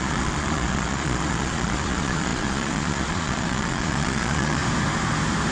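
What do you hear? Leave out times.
V/Line diesel passenger train idling at the platform: a steady engine rumble with a low hum.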